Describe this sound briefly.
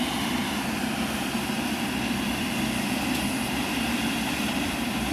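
JCB 3DX backhoe loader's diesel engine running steadily while its backhoe arm digs soil.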